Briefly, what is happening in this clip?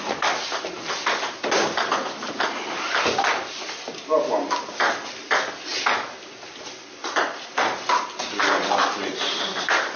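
Table tennis rallies: the ball clicking quickly off bats and table, in runs of strikes with short pauses between points.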